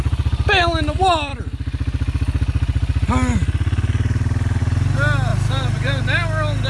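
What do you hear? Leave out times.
An ATV (four-wheeler) engine running steadily at a low drone.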